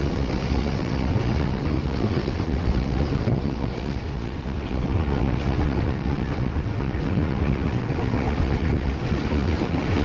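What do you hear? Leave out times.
Pakistan Railways passenger coach running at speed, heard from an open window: a steady loud rumble of wheels on the track, with occasional clacks as the wheels cross rail joints.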